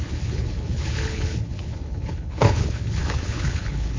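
Low, steady rumble inside the cabin of a 2016 Rolls-Royce Wraith rolling slowly, its twin-turbo V12 barely heard. A faint short tone comes about a second in, and a brief louder low sound about two and a half seconds in.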